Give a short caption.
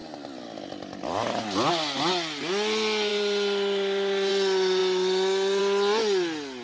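Husqvarna 560XP two-stroke chainsaw cutting through a log at full throttle, its pitch held steady while in the cut. Between cuts it is revved up and down in short blips.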